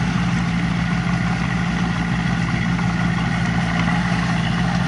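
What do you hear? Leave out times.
Diesel engine of earthmoving equipment running steadily.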